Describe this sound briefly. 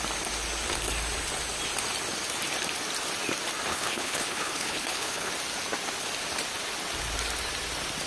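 Steady patter of rain on forest foliage, with scattered sharper drips.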